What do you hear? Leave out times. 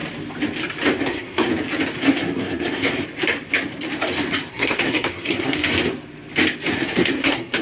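An indistinct voice without clear words, over frequent knocks and rustling from items being put into a refrigerator.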